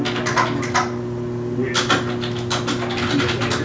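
Typing on a computer keyboard: a short run of key clicks near the start, then a longer, quicker run from about two seconds in, over a steady low electrical hum.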